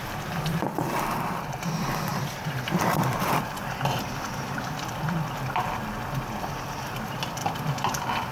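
Wooden spoon stirring in a metal pot on a gas burner, knocking against the side of the pot a few times over a steady low hiss.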